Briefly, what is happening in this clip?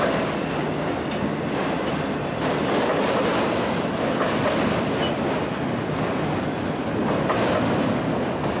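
Cars of a long CN mixed-freight manifest train rolling past close by: a steady loud rumble and clatter of steel wheels on the rails.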